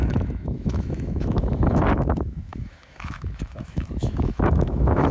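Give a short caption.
Close-up handling noise over a low rumble: clothing rustling, scuffs and irregular knocks near the microphone as a fish is held and worked on.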